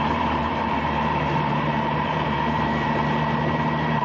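Military vehicle's engine and road noise heard from inside the moving cab, running steadily at an even pitch.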